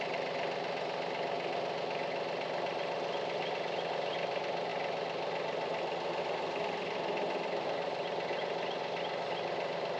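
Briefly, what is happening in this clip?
Compact diesel tractor's engine running steadily as the tractor drives slowly with its front loader raised.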